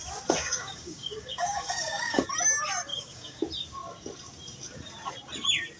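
A rooster crowing faintly about two seconds in.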